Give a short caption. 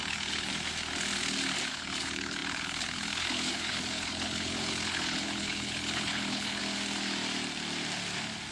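Tractor engine working hard to drive a PTO-powered Loftness Timber Ax Extreme mulcher, its rotor steadily shredding brush with a constant hiss over the engine hum.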